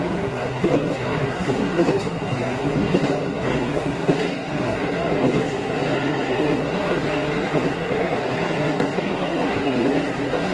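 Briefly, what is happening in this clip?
KiHa 54 diesel railcar under way, heard from inside its rear cab: a steady diesel engine drone over the noise of wheels rolling on the rails, with faint clicks from rail joints scattered through it.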